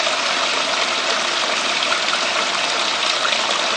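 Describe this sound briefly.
Steady running water from a garden water feature, an even trickling rush that does not change.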